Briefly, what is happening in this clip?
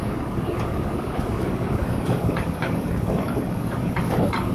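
JCB backhoe loader's diesel engine running steadily.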